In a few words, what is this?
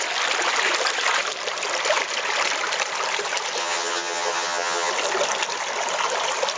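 stream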